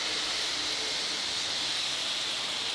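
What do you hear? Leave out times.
Heavy rain falling steadily on a wet road, mixed with the hiss of car tyres through surface water. Engines pass now and then.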